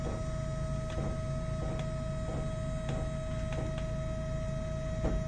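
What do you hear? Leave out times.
Truck's diesel engine idling while it fills the trailer's air system.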